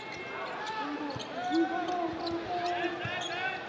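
A basketball being dribbled on a hardwood court, heard as scattered knocks, under the voices of players and the arena crowd.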